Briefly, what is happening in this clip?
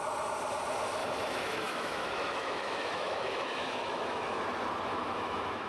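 Passenger trains passing through a station at speed, with the wheels rumbling and clattering over the rails.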